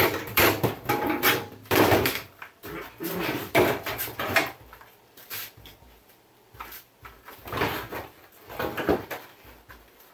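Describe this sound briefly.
Steel hand hammer striking a splitting chisel driven between the rusted, spot-welded sheet-steel panels of a Land Rover Series 3 bonnet frame to split them apart.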